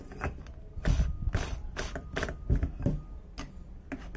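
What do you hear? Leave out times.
Keyless chuck of an iBELL TD13-100 drill being twisted by hand to clamp a drill bit.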